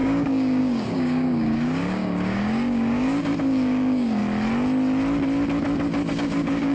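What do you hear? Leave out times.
Turbocharged LS V8 held at high revs through a long burnout.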